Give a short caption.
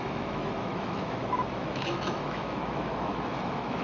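Steady mechanical hum of a petrol station forecourt, with a few faint clicks.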